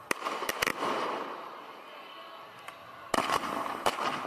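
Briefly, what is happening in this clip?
Professional firework display fired at close range.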